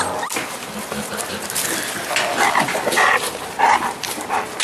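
Five-week-old Boerboel puppies whimpering and yipping as they play. A short rising whine comes right at the start, then a run of short whimpers and yips follows in the middle.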